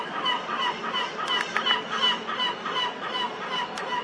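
A bird calling in a steady run of short pitched notes, about four a second.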